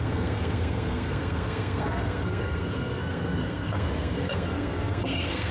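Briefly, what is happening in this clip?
Steady low rumble of a gas stove burner under a pot of boiling water.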